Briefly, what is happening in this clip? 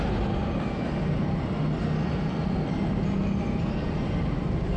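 Steady low hum and rumble of a rail and transit station concourse, with no single event standing out.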